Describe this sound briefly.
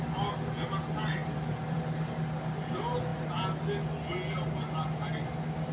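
A steady low hum, with short bursts of voices calling out now and then over it.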